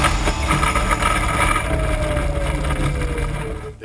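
Yuneec E-Spyder ultralight's electric motor and propeller running, heard from a wing-mounted camera with heavy wind rumble on the microphone. A thin whine falls slowly in pitch over the last two seconds before the sound drops away.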